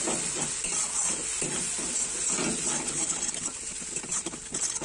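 Spice masala sizzling in a metal kadai while a metal spatula stirs and scrapes it in short, irregular strokes: the sauté-down (kasha) stage of cooking onion, tomato and ginger-garlic paste with ground spices.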